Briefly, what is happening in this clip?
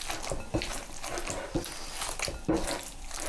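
Spatula stirring a thick, wet ricotta, egg and chopped-vegetable mixture in a glass bowl.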